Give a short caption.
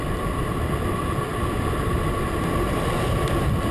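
Wind and tyre noise on a road bike descending fast on smooth pavement, picked up by a GoPro hung under the handlebars.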